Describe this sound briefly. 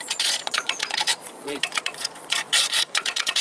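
Ratchet wrench clicking in quick runs of sharp metallic ticks, turning an old bolt threaded into a crankshaft main bearing cap so the cap can be worked loose and lifted out.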